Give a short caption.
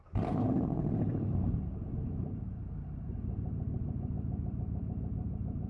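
2005 Dodge Ram's 5.7 L Hemi V8 through a true dual straight-pipe exhaust.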